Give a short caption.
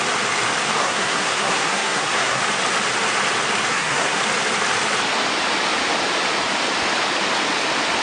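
Creek water cascading over rocks in small waterfalls: a steady rushing and splashing whose tone shifts slightly several times.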